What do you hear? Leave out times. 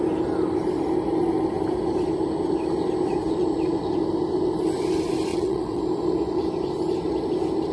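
Scale RC hydraulic excavator's pump motor running with a steady whine while the boom and bucket work.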